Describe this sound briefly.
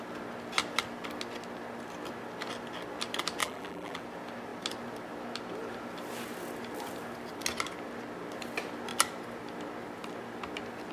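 Scattered light clicks and taps of small parts being handled and fitted back into an Akai GX-Z9100EV cassette deck's tape transport during reassembly. A faint steady hum runs underneath.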